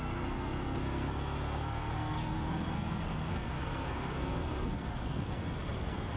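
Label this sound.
motorcycle engine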